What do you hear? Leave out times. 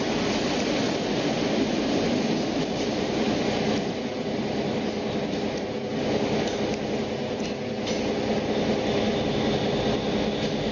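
Diesel multiple-unit commuter train running along an underground station platform.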